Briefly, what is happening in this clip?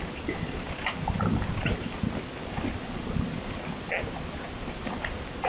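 Mother cat licking a newborn kitten clean: faint, irregular wet licking and mouth clicks.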